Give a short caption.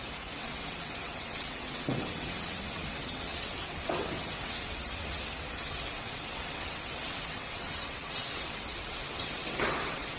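Electric arc welding: the arc crackling and sizzling steadily as the weld is laid.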